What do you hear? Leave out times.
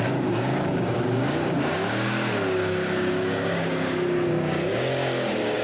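Mud truck engine revving hard in repeated rises and falls as the oversized tyres churn through deep mud and water.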